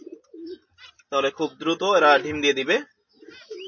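Pigeon cooing in the background: short, low notes in the first second and again just before the end.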